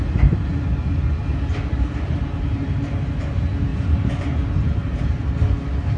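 Double-stack container well cars of a freight train rolling past: a steady rumble of steel wheels on rail with a low hum. A few short clanks come through, the loudest about half a second in.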